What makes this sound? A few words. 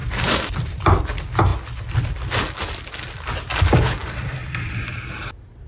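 plastic gloves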